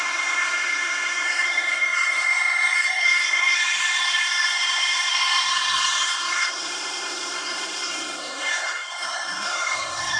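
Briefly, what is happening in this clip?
Electric wood router running at full speed with a steady high whine while routing a circular groove in wood.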